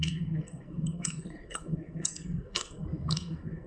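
Mouth sounds of chewing food: wet smacking clicks, about two a second, over a faint low hum.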